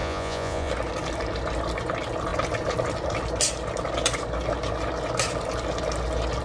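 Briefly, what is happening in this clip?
Metal ladle stirring a thick pork and tomato stew in a stainless steel pot, with scattered clinks and scrapes against the pot over a steady background hum.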